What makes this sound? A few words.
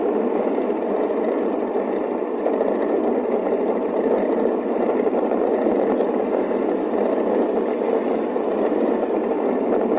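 bicycle riding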